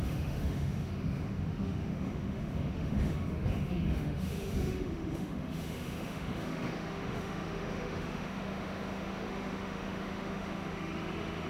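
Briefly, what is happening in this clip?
Ride inside an R46 subway car running along the track.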